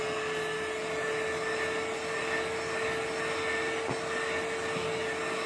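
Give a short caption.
Electric hand mixer running steadily with a constant whine as it beats boiled icing, with occasional sharp clicks as the beaters strike the stainless steel bowl.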